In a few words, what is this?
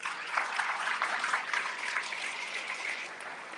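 crowd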